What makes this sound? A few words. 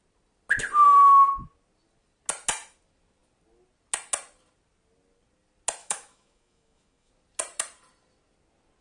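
finger snap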